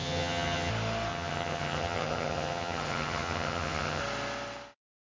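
Chrysler Newport doing a burnout: its V8 engine held at high revs while the spinning rear tyres squeal in a long, slowly wavering tone. The sound cuts off suddenly about four and a half seconds in.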